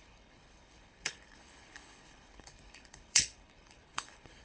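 A few sharp clicks against a quiet background, the loudest about three and a half seconds in, as a long utility lighter is triggered to light the burner of a small vacuum engine model.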